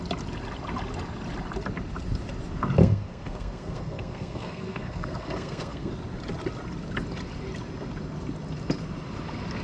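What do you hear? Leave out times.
Kayak on the water at night: paddle strokes and water moving against the hull, with three short, louder knocks.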